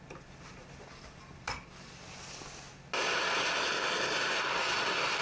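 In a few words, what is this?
heat gun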